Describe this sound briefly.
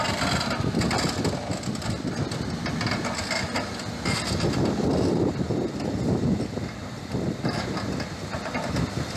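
Crawler drilling rig working: its engine runs under loud, irregular crunching and grinding.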